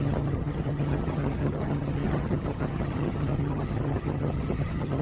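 Wind buffeting the microphone of a moving motorcycle: a loud, steady rush of noise, heaviest in the low end.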